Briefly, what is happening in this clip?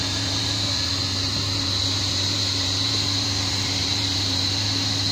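Hand-held hot-air plastic welding gun running steadily: its blower whirs with a constant hum and hot air hisses from the speed-welding nozzle as plastic filler rod is welded into a duct seam.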